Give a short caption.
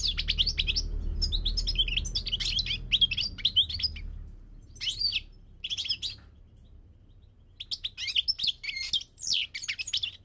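European goldfinch singing: rapid, high-pitched twittering phrases in several long bursts, with short pauses between them.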